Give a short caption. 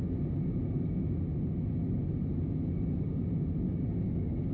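Steady cabin noise inside a jet airliner climbing after take-off: an even, low rumble of engines and rushing air, with a faint steady whine above it.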